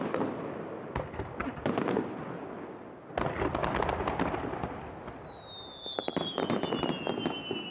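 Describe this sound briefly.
Fireworks display: aerial shells bursting in a steady string of sharp bangs.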